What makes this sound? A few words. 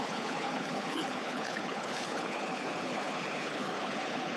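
vehicle engine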